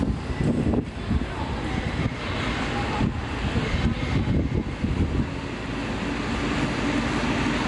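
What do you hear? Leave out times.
Steady, loud background hubbub of a busy train station concourse: a low rumble with indistinct voices mixed in.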